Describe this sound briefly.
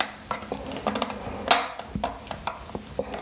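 Light clicks and taps of plastic bidet spacer discs being handled and placed against the bidet's plastic mounting plate on the toilet, scattered irregularly.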